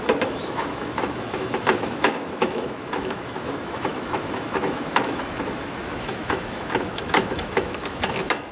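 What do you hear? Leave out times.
Irregular metallic clicks and taps of pliers working the push-on wire connectors onto an AC condenser's run capacitor terminals.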